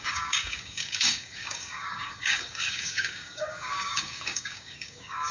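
Large kitchen knife cutting into a raw whole chicken on a wooden chopping block: short scraping strokes with a few sharp knocks, the loudest about a second in.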